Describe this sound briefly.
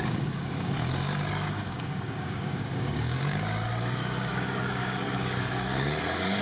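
Off-road vehicle's engine heard from inside its cab, revving up and falling back over and over as it drives on rear-wheel drive.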